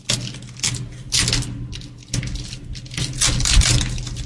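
Foil Pokémon booster pack wrapper being torn open and crinkled by hand, in several short rips and rustles.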